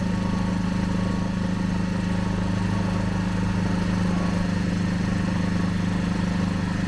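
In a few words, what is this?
boat engine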